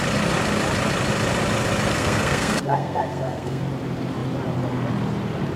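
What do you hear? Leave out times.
Muddy floodwater rushing through a swollen roadside ditch.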